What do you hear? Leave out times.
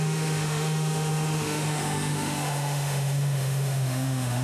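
Blue Ford farm tractor's diesel engine running at full throttle under heavy load, pulling a weight-transfer sled, its note held steady.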